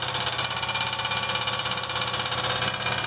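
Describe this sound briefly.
Vertical milling machine's 1.5-inch end mill cutting across the cast-iron flange ears of a Dodge Cummins exhaust manifold, taking a 20-thousandths skim cut under power feed: a loud, steady, rattling cutting noise over the running spindle.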